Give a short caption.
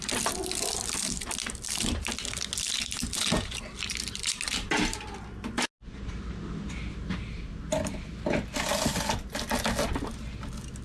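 Pliers and a pry tool working copper windings out of an electric motor's steel stator held in a vise: irregular metal clinks and scraping, with copper wire tearing loose.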